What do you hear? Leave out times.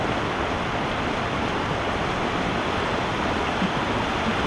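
Brown floodwater rushing down a washed-out dirt road in heavy rain: a steady, dense rushing of water that does not let up.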